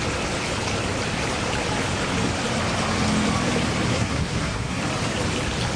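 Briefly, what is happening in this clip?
Water flowing and trickling steadily into a shallow garden pond, an even rushing hiss.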